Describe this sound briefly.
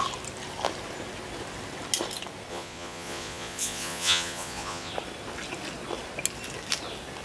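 Metal spoon and fork clinking and scraping on a ceramic plate as fried eggs and stir-fried beef are broken up and mixed, in scattered short taps.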